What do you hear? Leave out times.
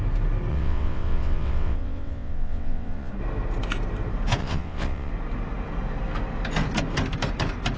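John Deere tractor's diesel engine running steadily, heard from inside the cab.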